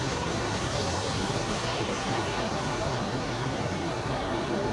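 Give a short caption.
Steady rushing roar of water in the Niagara gorge, from the river and falls, with a low hum underneath.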